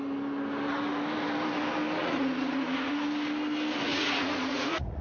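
Race car engines held at high revs as the Skyline GT-R R32 and the Sprinter Marino touring car climb past, one steady drone with a brief dip in pitch about two seconds in. Near the end the sound cuts suddenly to a deep engine rumble heard inside a car.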